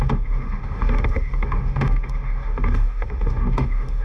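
Eight-oared racing shell under way at race pace: water rushing along the hull with wind buffeting the microphone, and sharp knocks every second or two from the oars working in their oarlocks.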